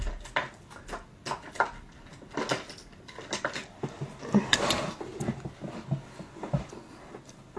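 Makeup products clicking and knocking against each other as someone rummages through a makeup train case: irregular small clatters and taps.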